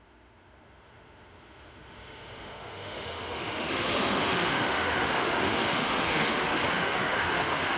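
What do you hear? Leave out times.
A limited-express electric train passes at speed, building up.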